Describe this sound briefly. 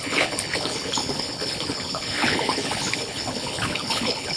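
Water splashing and sloshing as a man wading waist-deep in a muddy pond sweeps through it to catch fish by hand.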